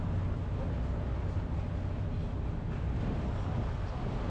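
Boat under way: a steady low engine drone mixed with the rush of churning water and wind.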